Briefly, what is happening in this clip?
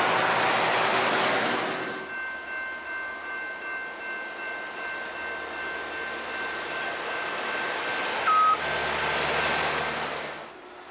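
Railway tie-gang track-maintenance machines rolling past one after another, their engines and steel wheels loud as each goes by close.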